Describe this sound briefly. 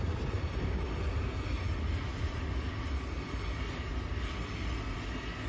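Jet aircraft engine noise on an airport apron.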